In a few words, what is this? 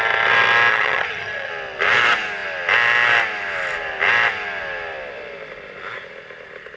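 kart engine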